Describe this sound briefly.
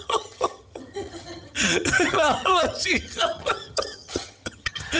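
A man laughing heartily over a video-call link, mixed with bursts of indistinct talk in two spells.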